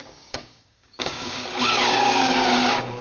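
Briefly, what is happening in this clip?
Cordless drill-driver driving a screw down through a plywood baseboard into the timber beneath: a few light clicks.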